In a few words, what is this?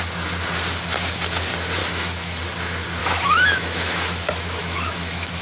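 kitten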